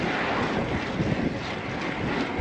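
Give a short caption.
Steady rush of wind on the camera microphone from a road bike being ridden at speed.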